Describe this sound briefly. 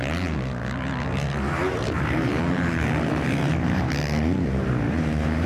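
Several off-road motorcycle engines running hard through deep sand, their pitch rising and falling again and again as the riders work the throttle.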